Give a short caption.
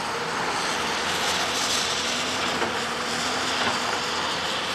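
Crawler excavators' diesel engines running under digging load, their steady note dipping and rising as the hydraulics work. A few sharp knocks are heard.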